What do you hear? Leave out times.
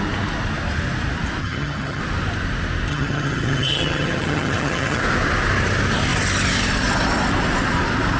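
Busy street traffic: a steady rumble of passing cars and motorbikes.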